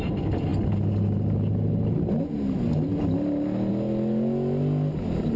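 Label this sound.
car engine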